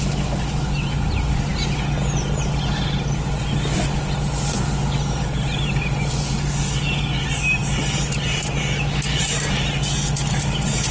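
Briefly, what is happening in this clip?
Steady low hum.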